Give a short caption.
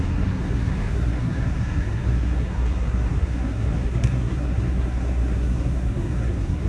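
Steady low rumble of car engines.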